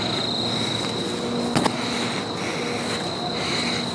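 Steady high-pitched trill of insects in the background, with one sharp click a little under two seconds in and a smaller click just after it.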